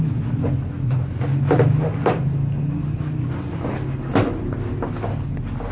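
Hard plastic pads of a kids' armour jacket clacking and rustling as it is handled, with three sharp knocks about two seconds apart, over a low steady hum.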